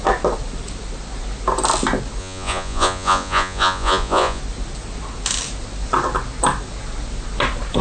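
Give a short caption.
Small screws being backed out of a mini PC's aluminium-alloy bottom plate with a small screwdriver: irregular light clicks and ticks, some in quick runs, as the tool turns and the loose screws are handled on the desk.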